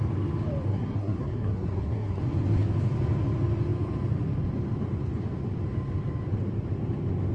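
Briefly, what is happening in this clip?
Cummins ISL9 diesel engine of a 2010 NABI 40-foot suburban transit bus running under way, heard from inside the bus.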